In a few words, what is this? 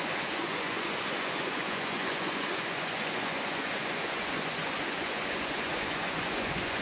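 stream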